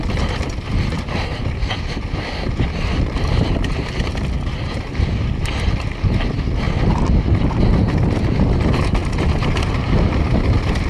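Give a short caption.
Wind buffeting a GoPro's microphone on a fast downhill mountain-bike descent, mixed with mountain-bike tyres running over a dry, rocky dirt trail and the rattle of the bike.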